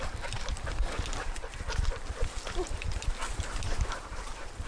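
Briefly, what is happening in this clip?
Footsteps and scuffs on a rocky mountain trail, with a dog's sounds mixed in and a low, uneven rumble on the microphone.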